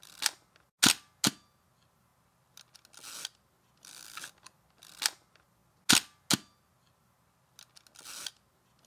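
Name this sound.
camera shutter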